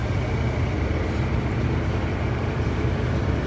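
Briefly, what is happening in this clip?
Steady engine and road noise of a moving motor vehicle, a constant low rumble with no change in level.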